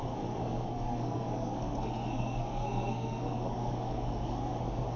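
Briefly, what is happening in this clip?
Steady low hum with hiss underneath, the constant background noise of the recording setup.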